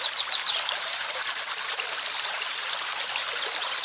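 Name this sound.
stream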